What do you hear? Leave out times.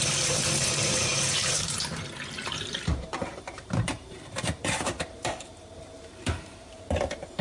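Kitchen tap running in a steady stream onto a dishwasher filter held in a stainless-steel sink.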